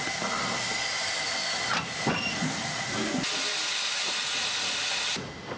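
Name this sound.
steam locomotive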